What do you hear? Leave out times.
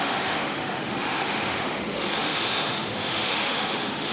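Loud, steady running noise of industrial laundry machinery.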